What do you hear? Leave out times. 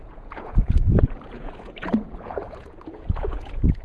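Kayak paddling on calm lake water.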